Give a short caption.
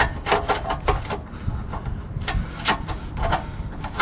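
A ratchet and socket tightening the exhaust flange bolts, with metal clicking and rasping throughout.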